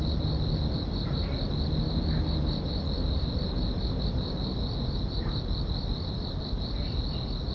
福州山公園, Taipei City, Taiwan - Sound of insects
In the park, Sound of insects, Frog sound
Zoom H2n MS+XY
5 July 2015, 20:08